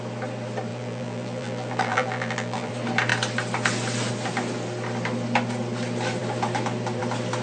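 Plywood adapter ring being worked into the opening of a plastic dust boot by hand: scattered clicks, knocks and short scraping sounds, busiest in the middle, over a steady low hum.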